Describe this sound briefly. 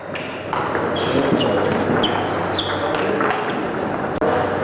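Table tennis play in a sports hall: scattered sharp clicks of the ball off bats and table, with short high squeaks of shoes on the hall floor, over steady hall noise.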